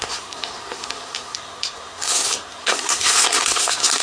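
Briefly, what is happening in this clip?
Packaging being handled and unpacked: a cardboard box, paper CD sleeves and a plastic anti-static bag crinkling and rustling, with irregular clicks and taps from the cardboard and discs.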